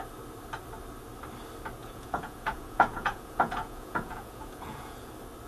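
A dozen or so light, irregular knocks and clicks, loudest about two and a half seconds in, from a soft-face mallet tapping at the Y-axis ball screw assembly of a Tormach CNC mill while the worn ball screw is being worked out.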